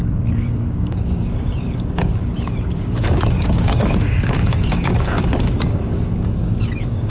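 A hooked halibut being landed into a plastic kayak: a flurry of slaps, knocks and splashes from about one and a half seconds in until about five and a half seconds in, over a steady low hum.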